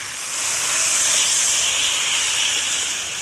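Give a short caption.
Thin minute steaks sizzling in hot oil in a frying pan on a gas camping stove.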